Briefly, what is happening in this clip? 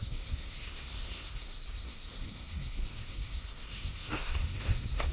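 A steady, high-pitched insect chorus with a fast, even pulse, with a few faint low knocks and thumps from handling in the boat.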